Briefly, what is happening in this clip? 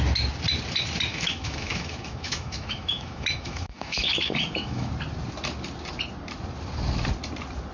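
Java sparrows bathing in shallow dishes of water: scattered short chirps and the patter of wings fluttering in the water.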